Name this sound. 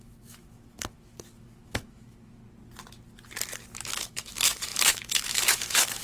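foil wrapper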